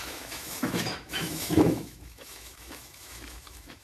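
Plastic bag of peanuts rustling and crinkling as it is handled and opened. A short, louder low sound comes about two seconds in, then things go quieter.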